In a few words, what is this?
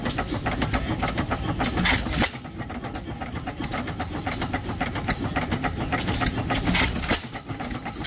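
hit-and-miss engine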